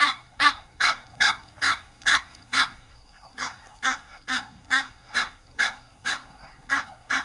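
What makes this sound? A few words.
goose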